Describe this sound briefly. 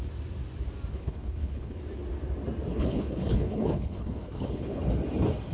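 A tram rolling past with a low rumble.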